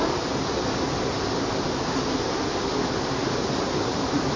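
Steady, even rushing background noise with no distinct events, with a brief snatch of distant voices right at the start.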